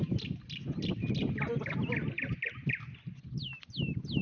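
Bird calls: a quick run of about six short repeated notes, then three sharply down-slurred whistles near the end.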